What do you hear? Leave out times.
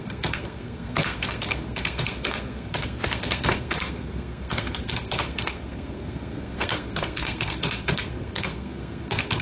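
Pencil writing on paper.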